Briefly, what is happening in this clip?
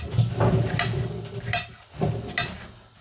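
A chef's knife cuts a cucumber on a granite chopping board.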